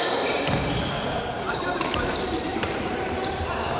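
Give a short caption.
Doubles badminton rally in a large sports hall: rackets strike the shuttlecock with short sharp cracks, and shoes squeak on the wooden court floor as the players move.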